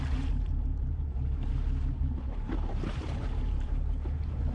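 A boat's engine running steadily at sea, under wind rumble on the microphone and the wash of the sea.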